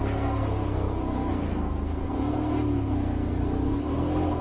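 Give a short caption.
Motorcycle engine running at low speed on a rough gravel road, its pitch rising and falling as the throttle is worked, with the clatter of loose stones under the tyres.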